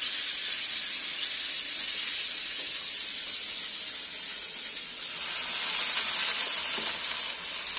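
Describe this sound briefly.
Hot oil sizzling steadily as food deep-fries in a wok.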